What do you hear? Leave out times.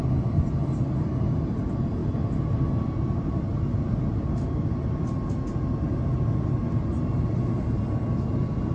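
Steady cabin rumble of an Airbus A330-900neo in flight, with its Rolls-Royce Trent 7000 engines running.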